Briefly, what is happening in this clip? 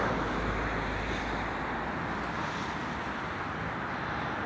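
Road traffic: a steady hum of cars with vehicles swelling past one after another.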